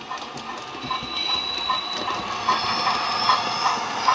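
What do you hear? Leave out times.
Hornby model of the LNER rebuilt W1 streamlined steam locomotive running on its DCC sound decoder, playing the SWD A4 steam sound file through a bass-enhanced speaker.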